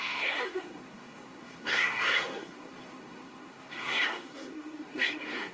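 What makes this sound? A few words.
toddler voice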